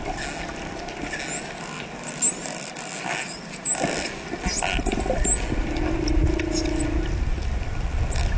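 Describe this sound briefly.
Hawaiian spinner dolphins whistling underwater: many short, high whistles that sweep up and down in pitch, with scattered clicks over a low water rumble.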